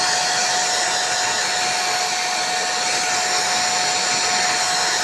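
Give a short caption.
Electric hair dryer blowing steadily, a constant rush of air with a steady mid-pitched whine, aimed at a wet ceramic photo plaque to dry the water off the applied photo.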